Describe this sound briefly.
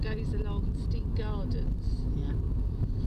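Car engine and road noise inside a moving car's cabin: a steady low rumble with a constant hum.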